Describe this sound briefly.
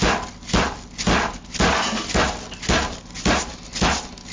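Dead blow mallet pounding pork loin chops flat through plastic wrap on a countertop.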